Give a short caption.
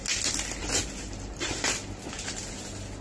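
A plastic-wrapped ironing board being gripped and lifted by its metal iron rest: a handful of short, sharp knocks and crinkles at irregular intervals, over a faint steady hum.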